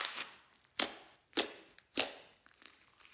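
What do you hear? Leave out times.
Glossy slime being squished, folded and stretched by hand, making bursts of sticky clicks and crackling pops.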